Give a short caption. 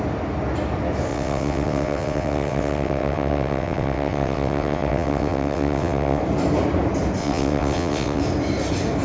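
MTR Island Line M-Train running, heard from inside the passenger car: a steady rumble of wheels on the rails with a droning hum from the train's running gear.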